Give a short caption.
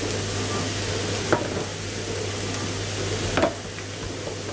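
Wire hand whisk beating flour into egg batter for soup dumplings in a bowl.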